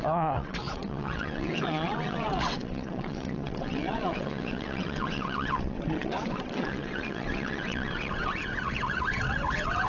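Wind buffeting the microphone over the wash of sea water against a rocky shore, a steady noisy rush. About half a second in there is a brief loud warbling sound, and a few fainter rising-and-falling calls follow later.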